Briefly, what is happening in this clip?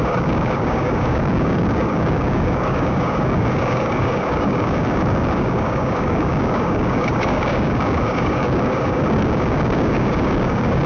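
Steady, loud wind rush over the microphone of a camera riding along on a moving bicycle, with road noise from the tyres underneath.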